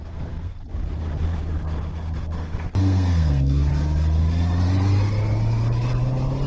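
Honda CBR650R's 649cc liquid-cooled inline-four engine running while under way. About two and a half seconds in it gets suddenly louder and its pitch climbs steadily as the bike accelerates, then drops sharply near the end.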